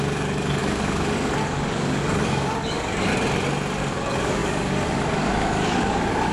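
Go-kart engines running steadily as the kart drives round an indoor track behind other karts; near the end the engine pitch rises gently as it speeds up.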